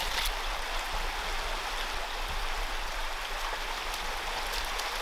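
Creek water running, a loud steady rush with a deep low rumble beneath it.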